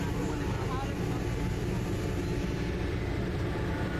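Passenger ferry's engines running, a steady loud low rumble heard from the open deck, with faint voices underneath.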